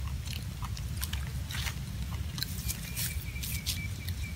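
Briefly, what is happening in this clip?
Long-tailed macaque chewing and crunching food close to the microphone: irregular crisp clicks and crackles.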